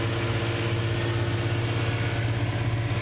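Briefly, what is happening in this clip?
1956 Johnson 30 HP Javelin two-cylinder two-stroke outboard motor running steadily at cruising speed, with wind and rushing water from the boat's motion.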